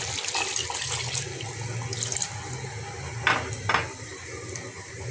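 Water being poured into a metal pot of simmering chicken and potato curry for about three seconds, then two sharp knocks about half a second apart.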